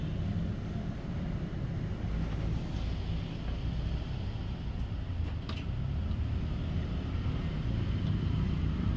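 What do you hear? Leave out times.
A cleaver chopping roast duck on a cutting board.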